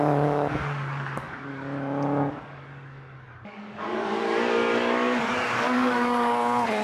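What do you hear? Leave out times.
Race cars driven flat out past the track: engines rev high, drop at each gear change and fall in pitch as each car goes by, in several loud passes with quieter gaps between.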